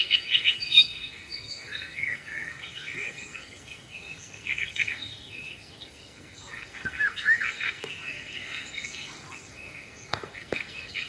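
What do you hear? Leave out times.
Small songbirds singing.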